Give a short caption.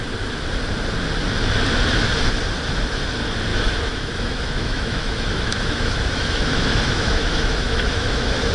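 Steady rush of wind noise over the microphone, with a faint steady hum underneath.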